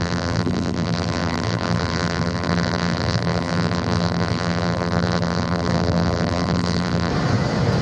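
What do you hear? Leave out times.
Four-engined BAe 146/Avro RJ jet at takeoff power on its takeoff roll: a steady jet whine over a rumble.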